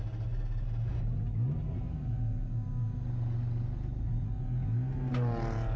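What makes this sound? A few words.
car engine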